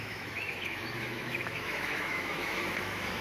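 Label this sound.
vehicle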